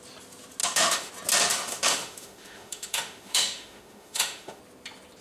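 Seat pan of a Permobil M3 power wheelchair being set down on its metal seat frame: a string of irregular clattering knocks as it is lowered and shuffled into position.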